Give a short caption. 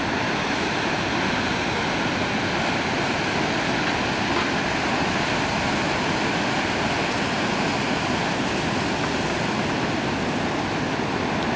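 Heavy surf breaking on the shore: a steady, even rush of waves.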